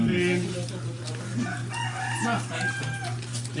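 A rooster crowing in the background, one drawn-out crow in the middle, over a steady low hum.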